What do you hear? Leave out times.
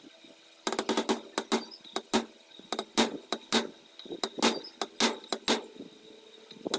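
Rubber mallet striking a metal drift to tap an oil seal into a Yamaha 125ZR aluminium crankcase: repeated sharp knocks.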